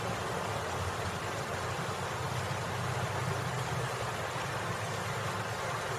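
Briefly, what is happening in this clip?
Water splashing steadily down a boulder waterfall fountain, over a constant hum of road traffic.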